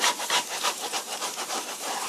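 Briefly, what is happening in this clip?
Dumpling pancake frying in oil in a nonstick pan over low heat, with a steady sizzle.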